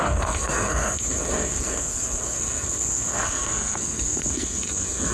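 Steady high-pitched chirring of insects, with a brief rustle at the start and a few faint light clicks, two of them close together near the end.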